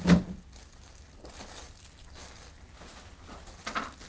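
Clear plastic packet of compression stockings being torn open and crinkled, with rustling of the stockings and paper gown. A single sharp bump right at the start is the loudest sound.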